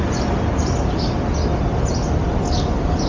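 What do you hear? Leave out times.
Small birds chirping over and over in short, high, falling notes, over a steady low rumble of city noise.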